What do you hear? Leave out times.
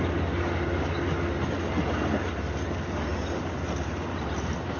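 Amtrak passenger train, a P32AC-DM locomotive pulling Viewliner sleeping cars, rolling past close by with a steady rumble of wheels on rail.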